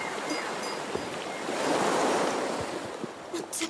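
Sea waves washing. One swell builds to a peak about halfway through, then ebbs away.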